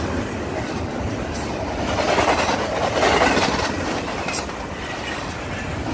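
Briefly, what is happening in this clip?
Double-stack intermodal freight train of container well cars rolling past close by: a steady rumble of steel wheels on rail with repeated clicking as the wheels cross rail joints.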